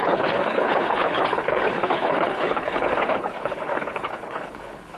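Many horses' hooves galloping on a dirt road with a stagecoach rattling along behind them. It is a dense, rapid clatter that fades away over the last two seconds as the coach pulls off.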